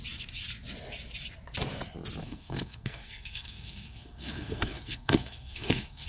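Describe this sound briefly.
Handling noise from hands working around a car's centre console: rustling of a cloth-wrapped wire and felt insulation strip, with scattered light clicks of plastic trim clips.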